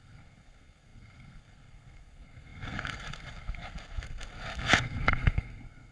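Close rustling and scraping of jacket fabric and gear against the camera, with a few sharp knocks, starting about three seconds in and lasting about three seconds.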